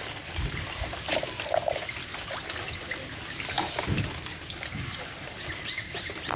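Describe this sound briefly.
Water trickling and splashing in scattered short bursts, typical of a cast net being worked in shallow water.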